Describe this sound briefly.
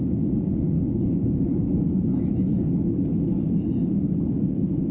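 Steady, loud low rumble of a Boeing 737-700's cabin in the climb after takeoff: the engines and rushing air heard from inside the passenger cabin at a window seat.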